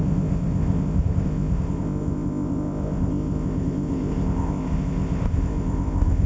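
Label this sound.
car engine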